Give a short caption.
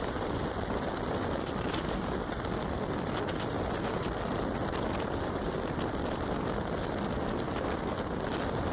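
Steady rush of wind and road noise from a car driving at speed on a highway, with wind buffeting the microphone.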